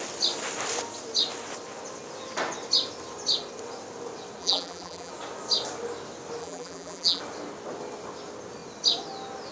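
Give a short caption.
A bird chirping.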